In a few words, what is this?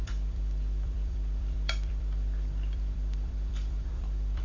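chewing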